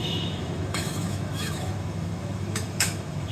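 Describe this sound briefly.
Metal spoon stirring cornflour slurry in a metal bowl, clinking and scraping against the sides.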